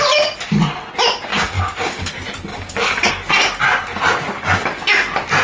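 Two West Highland white terriers playing with giggle-ball toys: short bursts of the balls' giggling noises as they are pawed and rolled, mixed with the dogs' yips and barks.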